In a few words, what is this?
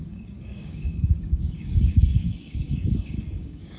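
bird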